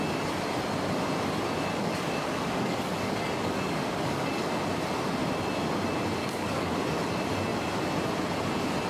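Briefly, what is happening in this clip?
Steady, even machinery noise of a running poultry processing line, with a faint high steady whine and a few light ticks.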